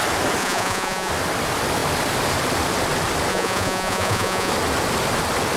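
Mountain stream rushing over boulders and small cascades: a steady, even rush of whitewater.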